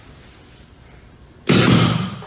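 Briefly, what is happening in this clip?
Bodies thudding and shuffling on foam puzzle mats as two grapplers go through a takedown. There are several thumps.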